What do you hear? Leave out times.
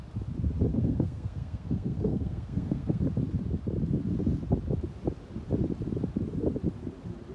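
Wind blowing across the microphone in uneven gusts.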